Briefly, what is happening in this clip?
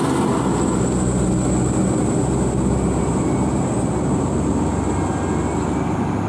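Heavy diesel trucks in a slow convoy.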